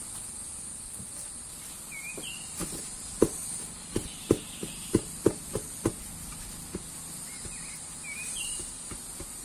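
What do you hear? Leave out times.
A steady, high-pitched drone of insects.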